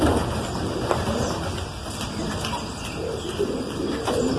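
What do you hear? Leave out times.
Birds calling: a steady run of short, low cooing notes repeating over and over.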